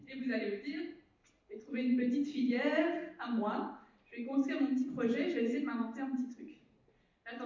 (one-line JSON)
{"title": "Centre, Ottignies-Louvain-la-Neuve, Belgique - Psychology course", "date": "2016-03-23 11:15:00", "description": "In the huge Socrate auditoire 41, a course of psychology, with to professors talking. Audience is dissipated.", "latitude": "50.67", "longitude": "4.61", "altitude": "117", "timezone": "Europe/Brussels"}